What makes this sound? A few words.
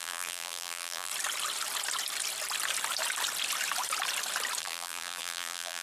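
water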